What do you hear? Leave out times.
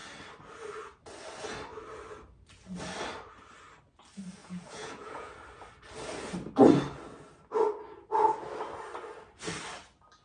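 A man breathing hard through a set of lying barbell triceps extensions.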